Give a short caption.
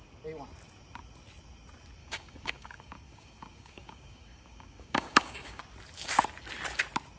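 One-wall handball rally: sharp slaps of a small rubber ball struck by gloved hands and rebounding off the concrete wall and court, mixed with sneaker footsteps and scuffs. The hits come in clusters with quieter gaps between.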